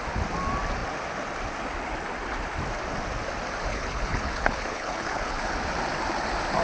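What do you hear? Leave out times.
Boone Fork creek running over rocks in small cascades: a steady rush of water.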